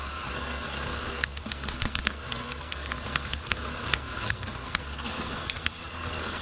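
KTM 350 EXC-F dual-sport motorcycle's single-cylinder four-stroke engine running at a steady low pitch while the bike is ridden over rocky trail. Frequent sharp clicks and knocks run through it, from stones and the bike's parts rattling.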